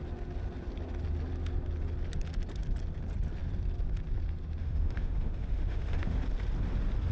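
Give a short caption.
Downhill mountain bike ridden fast down a dirt flow trail, heard from a camera mounted on the rider: a heavy rumble of wind buffeting and tyres on the trail, with frequent clicks and rattles from the chain and frame over bumps.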